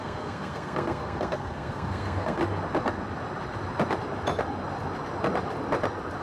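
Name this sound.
steam train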